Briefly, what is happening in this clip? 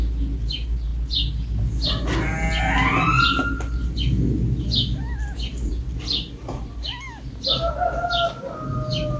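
Newborn kitten mewing in short high-pitched calls, about five of them, some rising in pitch.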